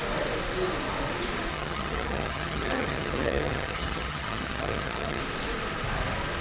amsterdam, paradiso, foyer
inside the concert club paradiso, at the foyer - the sound of a light box installation and visitors at the performance night I like to watch too Julidans 2010
international city scapes - social ambiences and topographic field recordings